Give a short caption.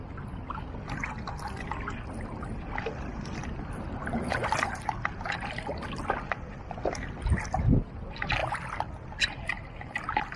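Shallow water sloshing and splashing irregularly as an underwater metal detector's coil and shaft are swept back and forth through it.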